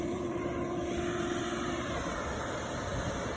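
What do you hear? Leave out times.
Engine of the crane hoisting a steel beam, running steadily, with a faint steady whine over the drone.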